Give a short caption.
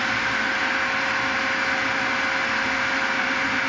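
New electric motor on a bulk tank washer pump running steadily, a constant hum with a few fixed tones. It is turning in the right direction but not yet moving water, which the owner puts down to the pipe not yet being full.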